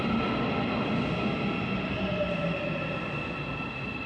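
Busan Metro Line 3 subway train slowing to a stop at the platform, its motor whine sinking in pitch and the running noise fading.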